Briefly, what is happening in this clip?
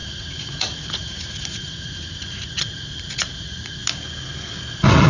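A few light clicks of a matchbox being handled.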